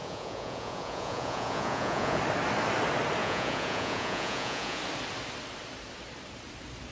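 Ocean surf: a wave swells up and washes out over several seconds, and another begins to build near the end.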